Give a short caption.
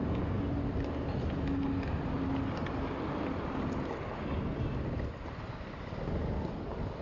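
Scooter engine running at low speed while the scooter rolls slowly into a gravel lot, over a heavy low rumble.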